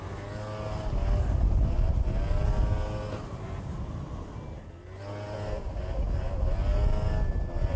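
Small scooter engine running at speed, its pitch rising and falling as the throttle is opened and eased. It climbs over the first couple of seconds, drops away to a low about five seconds in, then rises again, with wind rumbling on the microphone underneath.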